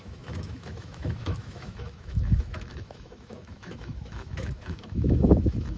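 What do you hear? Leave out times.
A horse-drawn carriage moving across grass.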